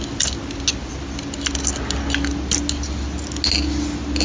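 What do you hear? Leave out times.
Scattered light metallic clicks and taps from steel tweezers picking pins out of a lock cylinder's plug and setting them in an aluminium pin tray.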